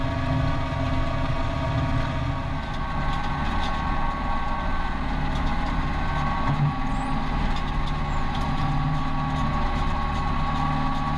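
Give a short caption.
Case 4240 Pro tractor's diesel engine running steadily under load while driving an Orkel GP 1250 round baler, heard from inside the tractor cab.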